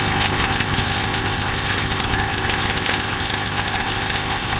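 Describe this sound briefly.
Scooter engine running steadily at cruising speed.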